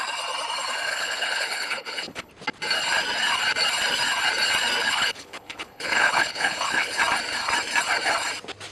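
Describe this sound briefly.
Keesteel broad axe's steel edge being sharpened.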